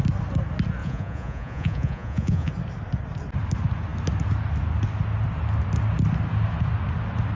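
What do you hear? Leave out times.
Footballs being kicked and passed on a grass pitch: irregular dull thuds, a few of them sharper and close by, over a steady low rumble.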